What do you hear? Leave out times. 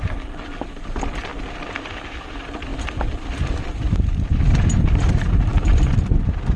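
Wind buffeting the microphone of a mountain bike rider's GoPro on a fast descent, with the bike rattling and clicking over a bumpy trail.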